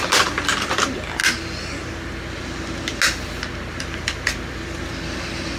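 A handful of sharp clicks and taps from plastic makeup cases and tools being handled, such as an eyeshadow palette and its clear lid. There is a quick cluster at the start, the two loudest come about one and a half and three seconds in, and two faint ones follow a second later.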